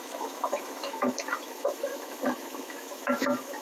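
Cannellini beans in their broth simmering in a skillet: faint, irregular soft pops of bubbles bursting, about ten of them with gaps of a fraction of a second to a second between.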